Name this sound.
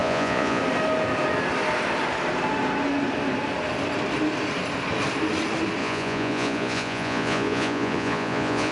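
freight train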